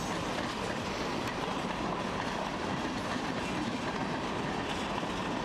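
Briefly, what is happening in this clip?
Freight train cars rolling past close by: a steady, loud rumble and clatter of steel wheels on the rails.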